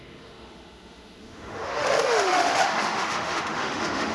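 Light aircraft passing low overhead. It comes up quickly about one and a half seconds in, its engine tone dropping sharply in pitch as it goes by, and then stays loud.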